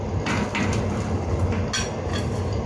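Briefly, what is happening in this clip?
White dishes clinking together as a plate of chopped chocolate is tipped into a mixing bowl: a handful of short, sharp clinks.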